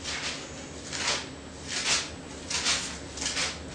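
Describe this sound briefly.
Thin Bible pages being turned and leafed through by hand: a string of about a dozen short papery swishes, at times two or three close together, over a faint steady low hum.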